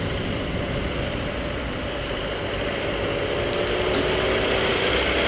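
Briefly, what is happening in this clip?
Wind rushing over a camera mounted on a moving bicycle.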